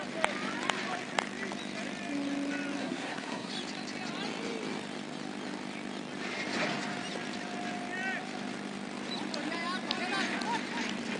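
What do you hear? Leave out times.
Outdoor ambience on a cricket field: scattered distant calls and chatter from the players over a steady low hum like far-off traffic.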